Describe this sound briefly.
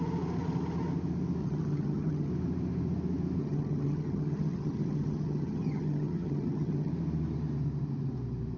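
The engine of a horizontal directional drilling rig runs loudly and steadily while it drives the drill rod into the ground.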